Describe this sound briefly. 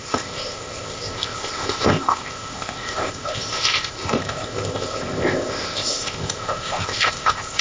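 Small boat being paddled along a still creek: faint water drips and trickles from the paddle strokes.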